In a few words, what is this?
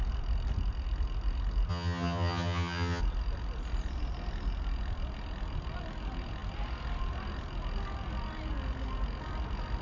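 bicycle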